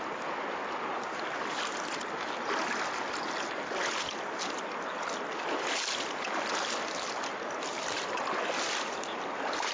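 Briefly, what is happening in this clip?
Shallow stream water rushing steadily over rocks.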